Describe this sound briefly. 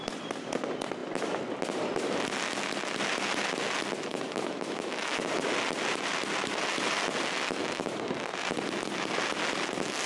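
Consumer firework cakes fused in a chain, firing without pause: rapid shots and pops throughout, with swells of crackle from the bursting stars.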